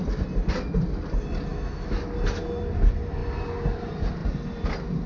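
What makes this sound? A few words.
train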